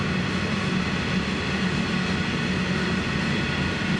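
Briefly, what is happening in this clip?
Iron ore wagons of a very long freight train rolling past at close range: a steady rumble of wheels on rail with a constant high ringing whine over it.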